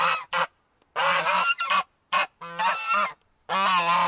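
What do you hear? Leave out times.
Goose honking over and over.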